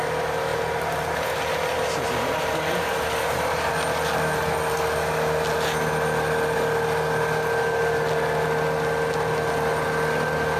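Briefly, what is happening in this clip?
Snowbo robotic snow plow's drive motors running as it travels along a snowy walkway: a steady whine, with a lower hum that fades in and out as it moves. A few light clicks.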